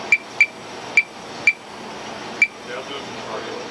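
Five sharp clicks, each with a short high-pitched ring, unevenly spaced over the first two and a half seconds, over a steady murmur of voices.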